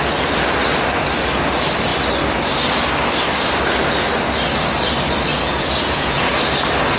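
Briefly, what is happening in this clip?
Small birds chirping: a continual, irregular chatter of short high calls over a steady background hiss.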